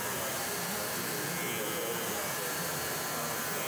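Electric hair clipper with a 1½ guard running steadily while it fades a beard. The sound cuts off suddenly at the end.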